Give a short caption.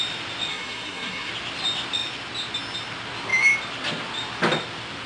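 Metal grilling utensils clicking lightly on a gas barbecue's grate as food is turned.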